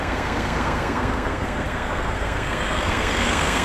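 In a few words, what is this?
road traffic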